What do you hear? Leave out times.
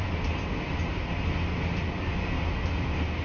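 VIRM double-deck electric train running along the line, heard from inside the driver's cab: a steady low rumble of wheels on rail and running gear, with a few faint clicks.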